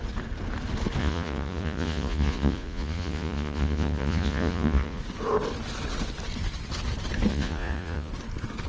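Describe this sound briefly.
Mountain bike riding down a dirt trail covered in slick fallen leaves: Maxxis Recon tyres rolling through the leaves, with a steady run of small clicks and knocks from the bike over bumps and a low rumble underneath.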